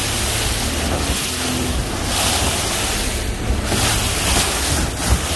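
Small fishing boat's motor running under heavy wind buffeting on the microphone and the rush of waves, the wind and water noise swelling and fading in surges as the boat heads out through the surf.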